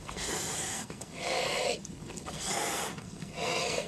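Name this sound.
breathing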